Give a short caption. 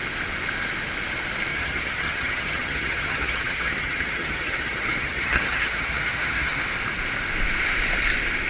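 Shallow rocky mountain stream babbling steadily over stones, with a few brief low bumps.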